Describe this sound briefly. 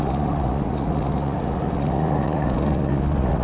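Single-engine Cessna F172N Skyhawk's four-cylinder piston engine and propeller droning steadily overhead.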